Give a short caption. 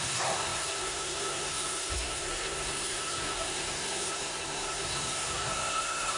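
Steady whirring hum of a small appliance motor, with a few soft knocks.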